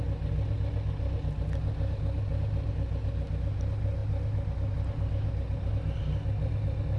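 Motorcycle engine idling with a steady, even low running note, no revving.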